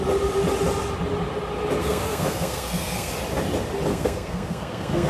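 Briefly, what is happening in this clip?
JR Kyushu 813 series electric multiple unit running alongside the platform with a steady rumble of wheels and motors.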